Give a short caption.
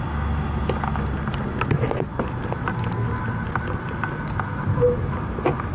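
Pet mice gnawing at a seed treat stick on hay bedding.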